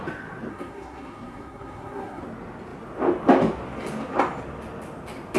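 A few sharp knocks and thuds of toys and a cardboard toy box being handled while tidying a play area. They come in the second half, the loudest pair about three seconds in.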